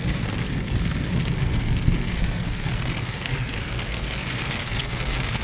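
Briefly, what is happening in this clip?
Heavy rain beating on a car's windscreen and roof, heard from inside the cabin over the car's steady low engine and road hum.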